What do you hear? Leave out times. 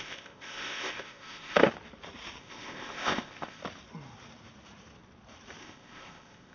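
Rustling and handling noises of fishing gear being moved about.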